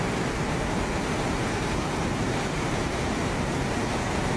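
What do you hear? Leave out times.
Rushing floodwater: a fast, muddy torrent making a steady, loud rush of water noise.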